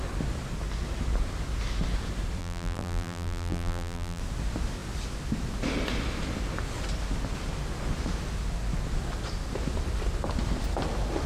essen, hohe domkirche, inside church
inside the church hall. Some steps and silent whispers of the visitors, a door in the overall silence of the place.
Projekt - Stadtklang//: Hörorte - topographic field recordings and social ambiences
Kulturpfad Essen - topographic field recordings and social ambiences
Essen, Germany, 31 May 2011